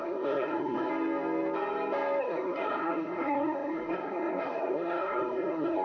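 Church bells ringing a peal: many overlapping bell tones, with a new bell struck about every half second. It starts abruptly.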